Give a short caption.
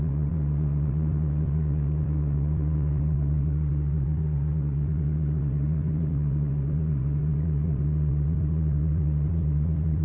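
Steady low drone of an Irish Rail 29000 class diesel multiple unit's underfloor diesel engines, heard from inside the carriage as the train creeps along the platform and stops.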